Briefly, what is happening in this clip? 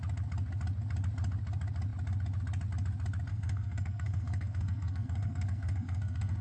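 Harley-Davidson Dyna Super Glide's V-twin engine idling steadily through its chrome exhaust, with an even low pulsing beat and no revving.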